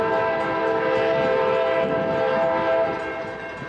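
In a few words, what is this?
train horn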